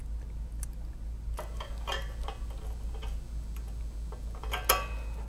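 Padlock being handled, with irregular small metallic clicks and rattles; the sharpest click comes about five seconds in.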